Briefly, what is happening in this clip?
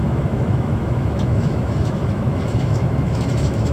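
Hokuriku Shinkansen train running, heard inside the passenger car.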